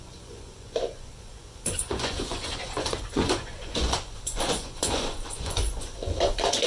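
A dog searching among upturned plastic cups on carpet: after a couple of faint taps as the last cups are set down, a quick irregular run of light taps, sniffs and paw patter starts about one and a half seconds in and grows louder toward the end as cups are nudged and tipped over.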